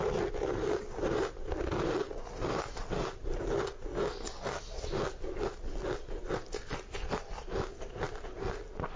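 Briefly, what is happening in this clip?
Close-miked eating of crumbly sponge cake: biting and chewing, with a dense, continuous run of small crisp crackles and crunches.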